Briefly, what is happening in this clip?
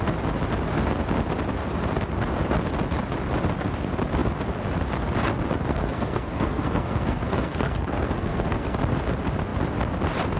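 Steady loud rushing hum of the refrigeration units of glass-door beverage coolers, their compressors and condenser fans running.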